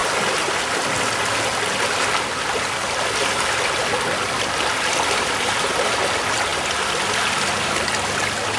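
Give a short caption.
Shallow river rushing steadily over a stony riffle, an even hiss of flowing water.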